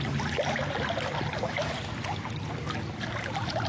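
Rain falling on creek water: many small, irregular drop sounds over a soft steady wash.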